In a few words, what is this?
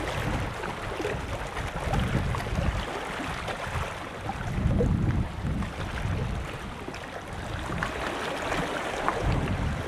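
waves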